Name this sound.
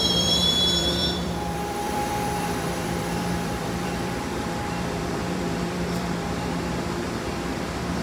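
commuter train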